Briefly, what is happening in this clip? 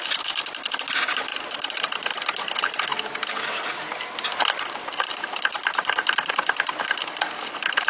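Small hand ratchet clicking in quick runs, with light metal tool clatter, as the throttle body's mounting bolts are driven in and tightened.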